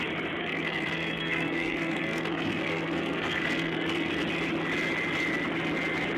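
Kenworth K104 truck's diesel engine and road noise heard from inside the cab at highway speed: a loud, steady drone with a constant high whine.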